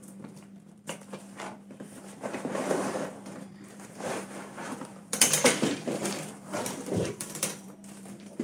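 Hands handling an item: irregular rustling, taps and light knocks, busiest about five to seven seconds in, over a faint steady hum.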